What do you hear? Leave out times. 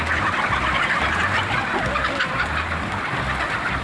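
A large flock of chickens clucking and squawking all at once as they run and scatter, a dense, continuous clamour of many birds.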